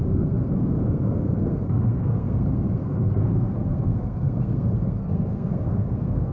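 Erupting Cumbre Vieja volcano: a loud, continuous low rumble.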